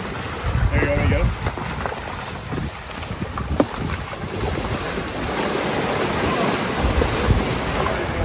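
Small waves breaking and washing over a rocky cobble shoreline, with wind buffeting the microphone in uneven gusts.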